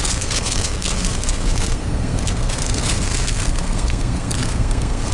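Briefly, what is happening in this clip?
Habanero pepper plant leaves rustling and brushing against the microphone in short irregular crackles as it pushes through the foliage, over a steady low hum.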